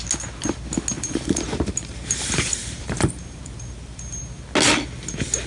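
Scattered small clicks, taps and a soft rustle of art supplies being handled at a desk, with one louder knock about four and a half seconds in.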